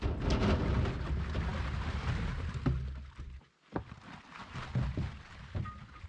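Fresh morel mushrooms tipped by the crateful into a wooden drying box: a dense rush of soft patter and low thudding for nearly four seconds, then after a brief pause the mushrooms land as separate knocks on the wood.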